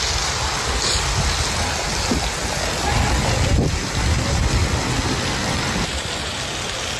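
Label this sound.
fountain, wind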